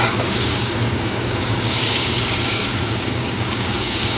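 Hot dogs sizzling in a nonstick frying pan: a steady hiss that swells briefly about two seconds in, over a steady low hum.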